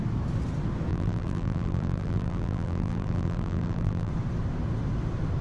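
Steady cockpit noise on a Boeing 787 flight deck: an even rush of air with a low hum underneath, unchanging throughout.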